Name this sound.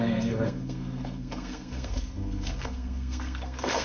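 voice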